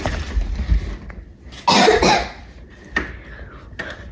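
A person coughing sharply once, about one and a half seconds in, followed by a couple of faint clicks.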